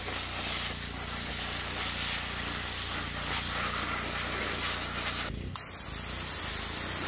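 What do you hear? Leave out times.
Pressure washer spraying a high-pressure jet of water onto plastic car interior trim and a mat to wash off spilled paint, a steady hiss of spray with a steady hum underneath.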